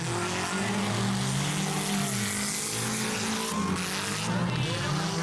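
Several old sedans' engines racing around a dirt track, their pitch rising and falling in overlapping revs as the cars accelerate and back off, over a steady hiss of tyres and dirt.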